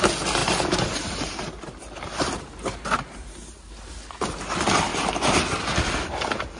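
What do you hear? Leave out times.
Dry horse feed being scooped and poured into a feed bucket: a rustling, hissing pour in a few stretches with short pauses between.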